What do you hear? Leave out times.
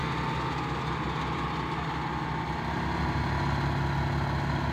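Small engine of a portable rice threshing machine running steadily.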